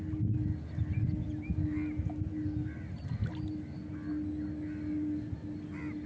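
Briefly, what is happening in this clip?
Birds calling repeatedly around the lake over a steady low hum.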